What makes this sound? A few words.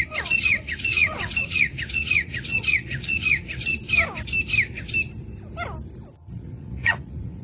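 francolin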